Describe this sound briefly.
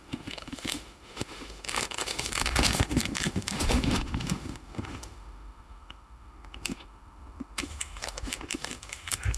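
Packaging being handled during a handbag unboxing: paper rustling and crinkling, with small clicks and taps, in bursts.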